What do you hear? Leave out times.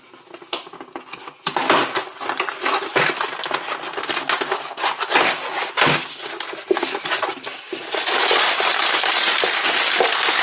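A LEGO set's packaging being opened and handled: crinkling and tearing with scattered sharp clicks and knocks.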